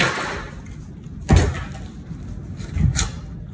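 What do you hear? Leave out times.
Knife and raw lamb legs knocking and slapping on a wooden butcher's block while the meat is trimmed.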